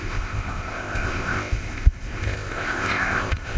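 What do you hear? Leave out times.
Motocross bike engine heard from a camera mounted on the bike, revving up and down over and over as the rider accelerates and backs off over the track, with frequent sharp knocks.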